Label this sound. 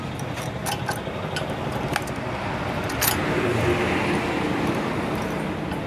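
engine parts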